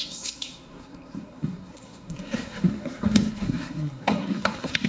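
Raw chicken wings kneaded and squeezed by hand in a plastic basin: irregular wet squishes with a few soft knocks against the bowl, loudest a little past halfway.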